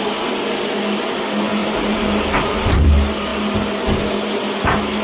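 Tap water running into a bathtub, a steady rushing. A thud about three seconds in and a smaller knock near the end.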